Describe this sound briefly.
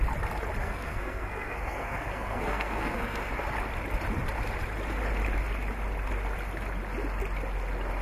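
Water noise with wind rumbling on the microphone.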